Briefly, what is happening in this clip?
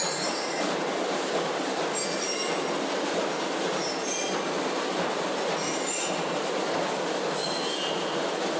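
School drum and lyre corps playing: marching drums with bell lyres ringing over them, loud and steady.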